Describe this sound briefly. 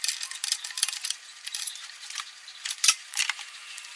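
Scattered, irregular clicks and rattles of small metal hydraulic hose fittings and tools being handled while the connections are made up.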